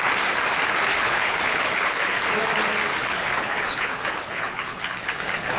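Audience applauding, a dense run of clapping that thins briefly near the end and then picks up again.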